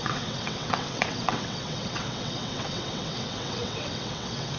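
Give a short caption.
Horse cantering on a sand arena: faint, soft hoofbeats coming at irregular intervals.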